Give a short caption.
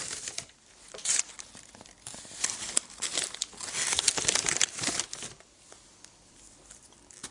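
Paper takeaway bag and paper food wrappers rustling and crinkling in repeated bursts as fast food is unpacked.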